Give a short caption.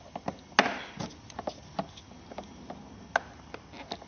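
Scattered light clicks and knocks from handling battery-tender leads at the terminals of a scooter's 12 V battery.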